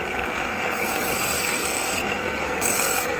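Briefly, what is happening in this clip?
Wood lathe running while a turning tool cuts the spinning wood vase blank: a steady motor hum under a continuous scraping hiss of the cut.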